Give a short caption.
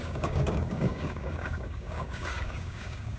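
Rubber boots scuffing and stepping on a concrete floor: scattered scrapes and light knocks as a foot is worked into a boot and the wearer shifts about, over a steady low hum.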